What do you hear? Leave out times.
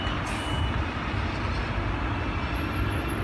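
Steady rumble of a Sydney Trains OSCAR (H set) electric multiple unit running along the track away from the listener.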